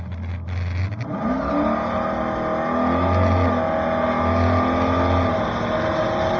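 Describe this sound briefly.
G-body Chevrolet Malibu's supercharged 383 small-block V8 idling in the staging lanes.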